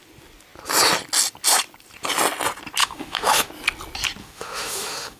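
Hard crayfish shell being cracked and peeled apart by hand: a run of short crackling crunches and sharp snaps, starting about half a second in. The shell turns out to be empty.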